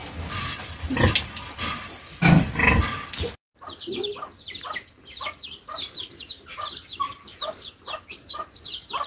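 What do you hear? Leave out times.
Pigs grunting, a handful of separate low grunts from a sow and her piglets.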